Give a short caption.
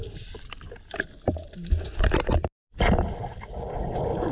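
Underwater sound of a diver handling a speared fish and gear: muffled water swishing with a run of sharp clicks and knocks.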